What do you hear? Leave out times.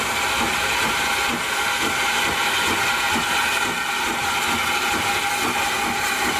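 Hunslet 14-inch saddle tank steam locomotive working a train past at close range: a loud, steady hiss of steam over regular exhaust beats.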